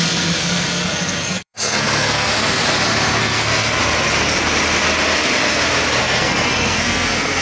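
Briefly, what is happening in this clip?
Trucks passing on a road.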